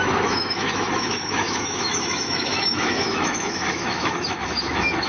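Komatsu crawler bulldozer's steel tracks clanking and squealing steadily over its diesel engine as it tows a dump truck on a cable.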